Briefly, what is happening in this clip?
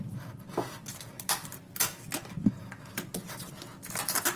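Intermittent knocks, taps and rustling of hand work as an undermount sink is pushed up into place under a granite countertop and pressed down.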